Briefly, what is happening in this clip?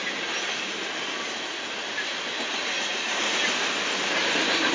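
A freight train passing.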